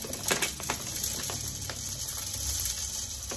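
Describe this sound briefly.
Wild bird seed pouring from a plastic bag into a tube bird feeder.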